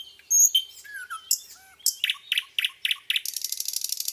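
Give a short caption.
Tailorbirds calling at a nest with young: repeated sharp chirps and quick sweeping notes, with several rapid runs of notes.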